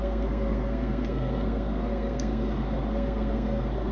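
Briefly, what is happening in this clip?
Steady machine hum: several fixed tones over a fan-like whir, unchanging in level.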